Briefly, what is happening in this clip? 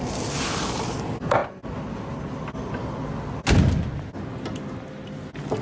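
Kebab skewers sizzling on a grill, a hiss that swells and fades.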